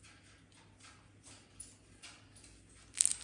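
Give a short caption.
Cockatoo biting and tearing at a fabric toy with its beak: sharp crunching and crackling snaps in short clusters.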